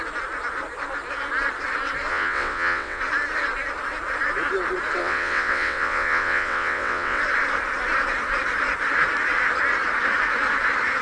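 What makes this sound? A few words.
duck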